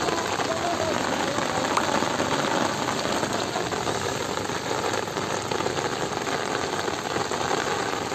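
Steady rain falling on the surface of shallow floodwater.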